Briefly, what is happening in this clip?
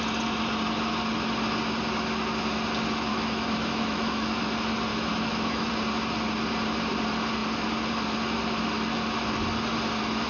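Cincinnati tool and cutter grinder running, wheel spindle and workhead turning the endmill while its cutting flutes are circle ground. A steady motor hum with one strong low tone, unchanging throughout.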